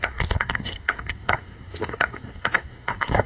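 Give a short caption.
Handheld screwdriver turning a screw through a rubber foot into a wooden cutting board.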